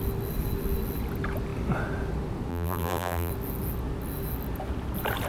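Water splashing and sloshing, with a couple of short splashes about halfway and near the end, as a hooked mirror carp is drawn in toward the bank, over a steady low rumble.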